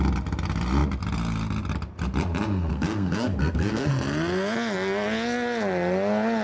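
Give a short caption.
Modified Toyota 5K four-cylinder engine of a longtail racing boat, through a straight pipe, revved up and down in quick blips with sharp pops.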